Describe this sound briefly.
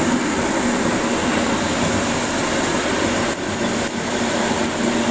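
Belt-driven village flour mill (stone chakki) running.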